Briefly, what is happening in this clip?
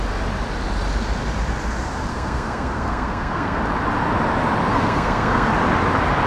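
Steady city road traffic.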